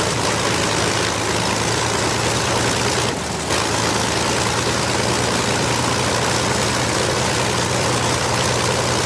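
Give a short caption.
The two Rolls-Royce Merlin V-12 engines of a de Havilland DH.98 Mosquito run steadily on the ground, propellers turning, with an even, unchanging engine note.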